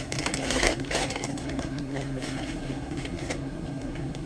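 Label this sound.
plastic bag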